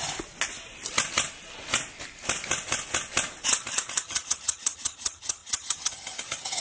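Airsoft guns firing: a buzzing burst of full-auto fire at the start and another near the end, with irregular sharp cracks of single shots and BB hits, several a second, in between.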